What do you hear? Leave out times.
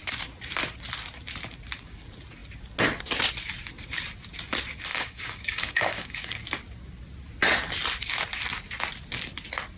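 Blocks of gym chalk crushed and crumbled by hand into a clear bowl of broken chalk: bursts of dense, sharp crunching and crackling as the blocks break, with short pauses between handfuls.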